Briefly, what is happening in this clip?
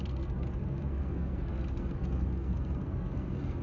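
Car engine and road rumble heard from inside the cabin while driving.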